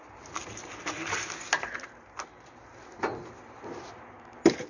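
Beech logs being shifted and thrown off a trailer. Wood scrapes and knocks against wood in the first couple of seconds, another knock comes a little after three seconds, and a thrown log lands with a loud knock near the end.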